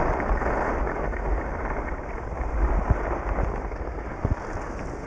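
Wind rumbling over the microphone of a body-worn camera skiing downhill, with the steady hiss and scrape of skis on cut-up packed snow and a few sharp knocks near the end.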